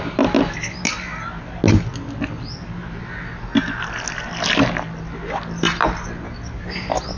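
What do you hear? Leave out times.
Pineapple chunks and sugar being put by hand into a plastic mixer-grinder jar: scattered knocks and clatters against the jar, with the grinder not yet running. Birds chirp briefly now and then.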